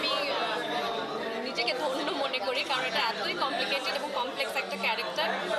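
Speech: a woman talking to reporters, with the chatter of other people around her.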